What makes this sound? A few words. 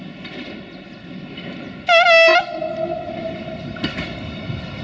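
diesel train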